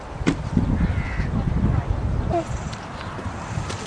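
Hoofbeats of a horse cantering on grass, dull thuds through the first half, with a short call about two and a half seconds in.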